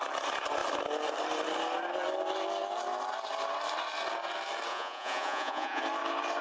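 Engines of several racing cars accelerating out of a corner. Overlapping engine notes rise in pitch over a few seconds, with a short dip about four and a half seconds in before they climb again.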